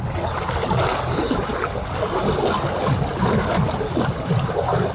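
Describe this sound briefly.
Small waves lapping and sloshing against shoreline rocks, an irregular run of soft splashes.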